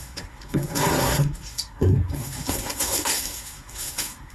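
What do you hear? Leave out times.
Handling and opening a cardboard trading-card box: rustling and crinkling of packaging, with scattered knocks and taps as the box is lifted, set down and turned.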